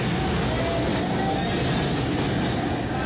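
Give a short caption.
Loud, steady rumble of subway train noise echoing in an underground station.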